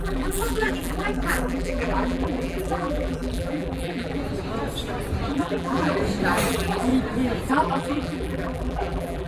Aarau, Altstadt, Schweiz - Rathausgasse
Street atmosphere in the pedestrian zone of the old part of Aarau, mainly people in restaurants on the street, note the specific echo of the sound that is produced by the specific roofs of the city
Aarau, Switzerland